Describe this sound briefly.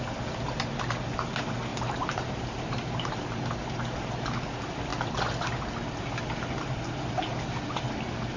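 Koi pond water trickling and pouring, with scattered small splashes and slurps as a crowd of koi jostles at the surface taking floating food pellets; a steady low hum runs underneath.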